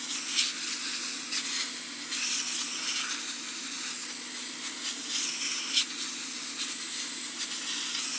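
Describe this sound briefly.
Hot-air rework station's handpiece blowing a steady hiss of hot air over a circuit board, with a low steady fan hum underneath and a few small clicks; the board is being preheated before desoldering.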